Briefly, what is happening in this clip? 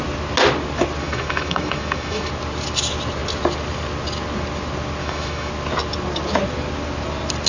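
Scattered clicks and taps of 3D-printed plastic lock-box parts being handled and taken apart.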